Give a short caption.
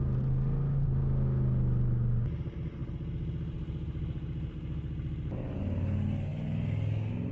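427 Cobra roadster's V8 engine accelerating away, its pitch climbing and falling back with the gear changes.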